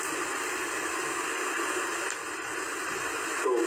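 Steady hiss of a telephone line played through a television speaker, with one sharp click a little over two seconds in. A man's voice starts again near the end.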